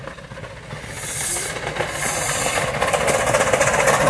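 Miniature steam locomotive hauling passenger carriages, approaching and growing steadily louder as it nears. A hiss of steam comes in about one and a half seconds in, over a rhythmic beat of exhaust and wheels that strengthens as the train comes close.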